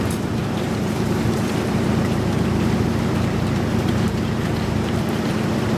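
Heavy cyclone rain and wind make a dense, steady hiss, with a steady low hum underneath.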